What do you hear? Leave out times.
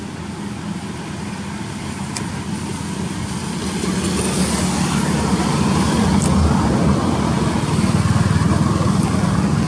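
Outdoor background of traffic.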